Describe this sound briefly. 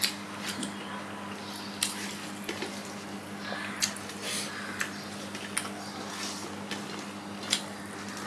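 Close-up wet chewing and mouth sounds of a person eating rice and fish curry by hand, with short clicks as fingers mix the rice on a steel plate. A steady low hum runs underneath.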